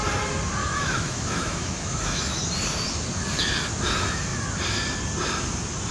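Birds calling in the woods: short calls repeating every half second or so, over a low, steady rumble.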